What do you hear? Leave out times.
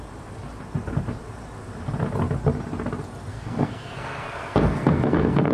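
Fireworks display.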